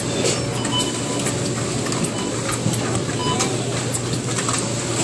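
Busy grocery store background noise: irregular clicking and rattling, with short faint beeps here and there.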